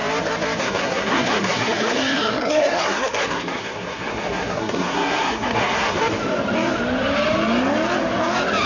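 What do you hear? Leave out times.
Cars doing donuts: engines revving up and down over and over, with tires squealing and screeching as they spin on the pavement.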